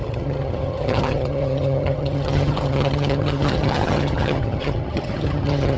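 Seibu 2000 series electric train running, heard from inside the car: a low rumble under a steady whine that rises slowly in pitch, with scattered clicks and knocks of the wheels over the track.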